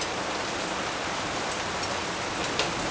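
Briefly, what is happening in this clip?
Steady rain falling.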